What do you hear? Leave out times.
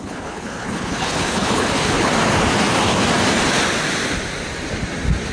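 Small sea waves breaking and washing up a sandy beach.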